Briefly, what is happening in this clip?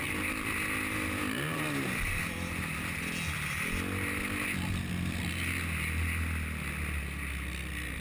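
Dirt bike engine heard from on board, revving up and falling back repeatedly as the rider works the throttle and gears around a motocross track.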